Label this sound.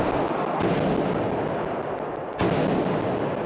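rifle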